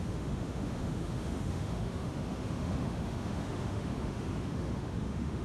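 Pacific Ocean surf breaking and foam washing over the shallows in a steady rush, with wind blowing across the microphone.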